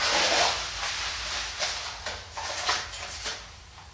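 Handling noise: a short rustle at the start, then a few light knocks and clicks as items are moved about and set down.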